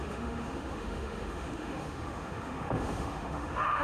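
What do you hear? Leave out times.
Steady bubbling and water noise from the fish tank's air-hose aeration.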